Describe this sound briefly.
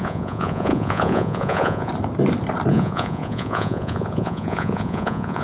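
American Bully eating raw satin balls, a ground-beef mash, from a metal pan: wet chewing, smacking and licking. A few sharper knocks stand out.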